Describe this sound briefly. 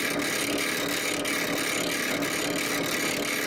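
Steel chisel being ground on a Delta bench grinder with a freshly dressed, aggressive wheel, taking the heel off the bevel to lower it toward 17 degrees: a harsh grinding hiss over the steady hum of the grinder.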